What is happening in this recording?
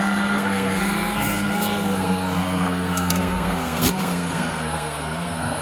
Sound effects > Other mechanisms, engines, machines
active start/ pause chainsaws in use cutting large pine tree at about 200 meters on wooded hillside. recorded with iphone sound app.
Logging, ChainSaw, Engines